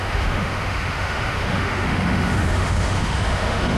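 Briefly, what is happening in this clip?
City street traffic: motor vehicles running close by.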